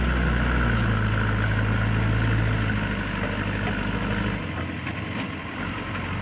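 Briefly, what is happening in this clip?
Diesel engines of a JCB 3DX backhoe loader and a tractor running, the engine speed stepping up and down several times as the loader scoops and lifts sand.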